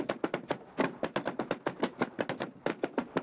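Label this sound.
threshing flail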